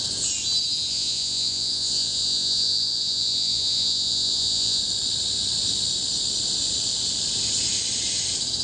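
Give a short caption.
Loud, continuous, shrill chorus of tropical cicadas.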